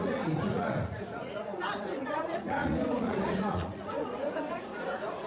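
Several people talking over one another at once: loud, overlapping chatter of a seated group.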